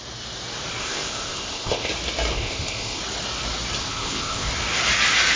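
A steady hiss with a couple of light knocks about one and a half seconds in. Near the end comes a louder rushing rattle: freshly roasted coffee beans being poured from the roast chamber into a pan to cool.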